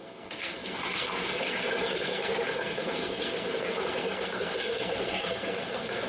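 Beer poured from a can into the stainless steel inner pot of an Instant Pot, splashing steadily into the au jus liquid already in it. The pour starts about half a second in.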